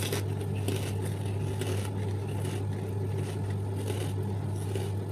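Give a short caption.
Chewing and crunching on Want Want rice crackers, with a few sharper crisp bites standing out at intervals, over a steady low hum.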